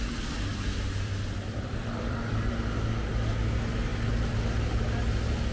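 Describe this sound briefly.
Road traffic on rain-wet streets: tyres hissing on the wet asphalt over a low rumble of engines.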